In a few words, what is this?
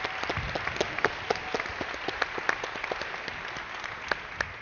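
crowd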